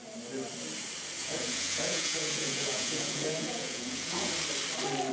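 Fine gold concentrate sliding off a folded sheet of paper onto a metal weighing pan: a steady sandy hiss that swells toward the middle and then eases.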